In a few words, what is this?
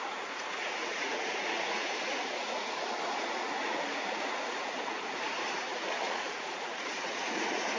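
ocean waves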